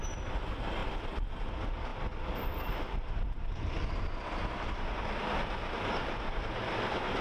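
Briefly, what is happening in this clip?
Fire department aerial ladder truck's diesel engine running as it pulls out and drives slowly past close by.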